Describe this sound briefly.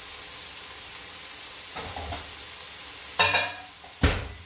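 Ground pork and onions sizzling steadily in a frying pan.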